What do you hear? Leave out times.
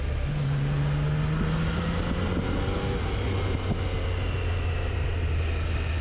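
Yamaha XSR900's inline three-cylinder engine through its stock exhaust, riding through curves: the revs keep rising and falling, with stepwise jumps in pitch as it changes gear, over steady wind noise. The exhaust has the smooth stock tone that the rider calls a sewing machine sound.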